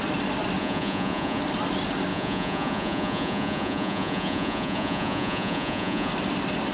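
Polish EU07 electric locomotive standing with its auxiliary machinery running, a loud steady hum that does not change.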